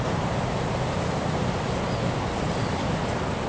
小長城, Lüdao Township - the wind and the waves
Forest, the wind, Sound of the waves
Zoom H2n MS +XY
Lyudao Township, Taitung County, Taiwan, 30 October 2014, 16:19